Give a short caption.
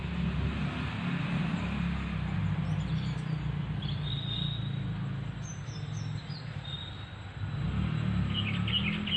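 Small birds chirping in the background.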